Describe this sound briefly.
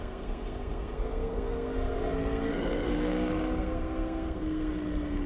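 2019 Yamaha MT-10's crossplane inline-four engine running under way with its catalytic converter deleted, heard from the rider's seat with wind noise. Its pitch mostly holds steady with small steps.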